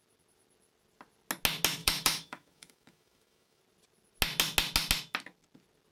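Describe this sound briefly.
Four short runs of quick sharp clicks, five to seven clicks in each, with near silence between: a hollow punch being worked through a textured rubber sheet on a cutting mat to cut round pads.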